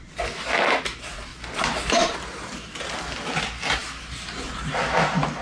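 Long cardboard rifle box being opened by hand: a series of scraping, rustling bursts as the flaps are pulled apart and folded back, the sharpest about two seconds in.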